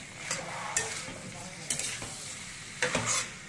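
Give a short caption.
Metal spatula stirring and scraping pork and fresh bamboo shoots around a wok over a steady frying sizzle.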